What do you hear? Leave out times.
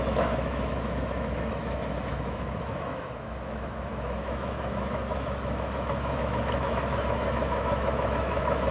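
Heavy diesel earthmoving machinery running steadily under work, a continuous engine drone with a few short dips in level.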